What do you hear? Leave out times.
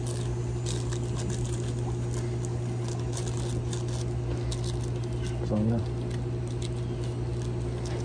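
Rolling paper being handled and folded between the fingers: light crinkles and ticks over a steady low hum.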